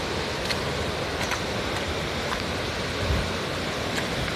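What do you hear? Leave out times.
Swollen, muddy river in flood after a typhoon, rushing past the bank with a steady noise of churning water.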